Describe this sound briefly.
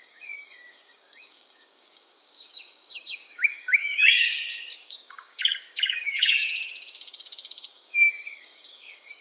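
Several songbirds singing and calling at once: short chirps, trills and quick runs of repeated notes.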